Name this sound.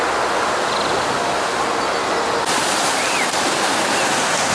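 outdoor ambience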